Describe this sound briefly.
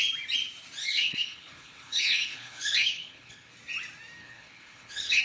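Cockatiels chirping: short, sharp calls repeated in quick runs with brief pauses.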